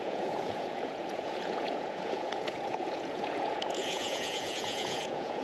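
Steady rush of fast river current. About three and a half seconds in, a fly reel's ratchet buzzes for about a second and a half as line runs through it while the fish is played.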